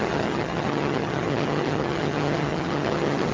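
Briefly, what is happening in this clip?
New York City subway train running past on the Williamsburg Bridge's steel track deck, a loud steady noise of wheels on rails.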